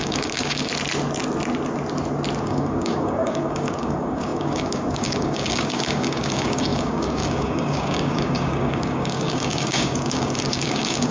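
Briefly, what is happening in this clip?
Thin clear plastic wrapper on a reflective slap band crinkling and crackling as hands handle and straighten the band, with scattered sharp clicks.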